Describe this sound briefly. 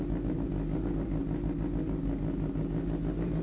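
Honda CBR1000RR SP's inline-four engine idling steadily through an SC-Project carbon slip-on exhaust, not revved.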